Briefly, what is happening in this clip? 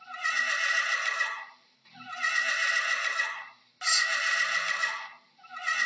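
Horse whinnying again and again.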